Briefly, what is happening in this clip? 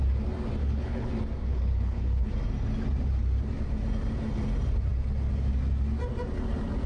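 All-terrain vehicle's engine running steadily under load while driving, a loud, constant drone.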